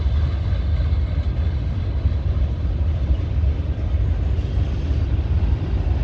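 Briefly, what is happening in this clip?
Freight train of tank and steel-coil cars rolling past: a steady, loud rumble of wheels on rail.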